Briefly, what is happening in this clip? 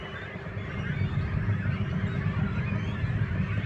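Many waterbirds at a mixed cormorant, darter, stork and heron breeding colony calling at once, a dense unbroken chatter, over a low steady rumble.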